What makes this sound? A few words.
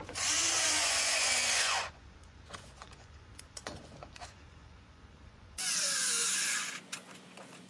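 electric screwdriver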